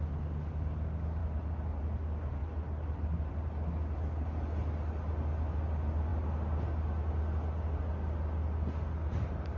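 Steady low hum and whoosh at a Tesla Supercharger V2 while a Tesla Model 3 fast-charges, with a few faint ticks near the end.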